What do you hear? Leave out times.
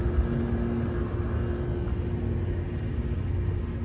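A steady mechanical hum holding two constant notes over a low rumble.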